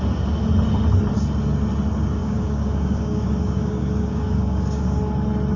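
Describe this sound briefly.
XCMG 215C hydraulic excavator's diesel engine and hydraulics working as the bucket digs, heard from inside the cab: a steady low hum with a steady whine over it and a few faint clicks.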